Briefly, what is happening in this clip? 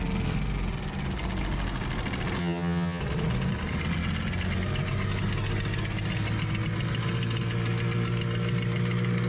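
Boat's outboard motor running steadily at speed.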